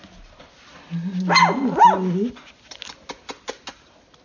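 A young Golden Mountain Doodle puppy vocalising: a low growl held for about a second and a half, with two short high yaps over it, starting about a second in. A few faint clicks follow.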